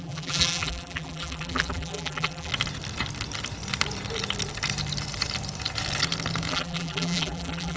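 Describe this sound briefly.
Lit charcoal in a Weber kettle grill sizzling and crackling as sauce and fat drip from the glazed turkey wings onto the coals, with a steady low hum underneath.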